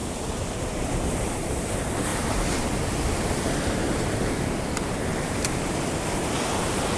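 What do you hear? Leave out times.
Ocean surf breaking and washing up a sandy beach.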